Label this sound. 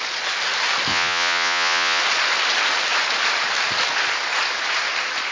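audience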